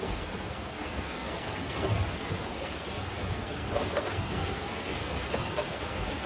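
Wind rumbling on the microphone over the wash of open-sea waves around a small fishing boat, a steady low rumble.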